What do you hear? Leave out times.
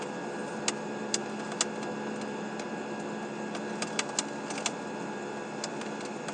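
Steady mechanical hum inside a car cabin, with a low and a higher steady tone and scattered sharp clicks.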